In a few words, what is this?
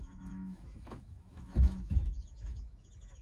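birds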